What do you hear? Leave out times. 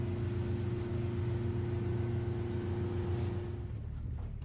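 Small boat's engine running steadily underway, a constant drone with a held tone.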